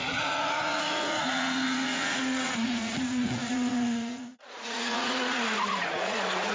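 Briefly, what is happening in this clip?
Rally cars at full speed on a special stage, heard in two separate passes. In the first, the engine revs hard and its pitch steps up with each gear change.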